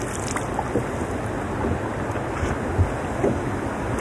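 Steady rush of wind and lake water around an open wooden boat, with water dripping from a landing net lifted from the lake and a few light knocks as the net comes into the boat, the clearest about three seconds in.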